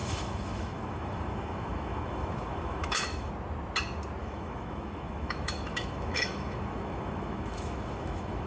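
A glass teapot being handled, giving about five short, light glass clinks as its glass lid and insert knock against the pot; the loudest clink comes about two and a half seconds in.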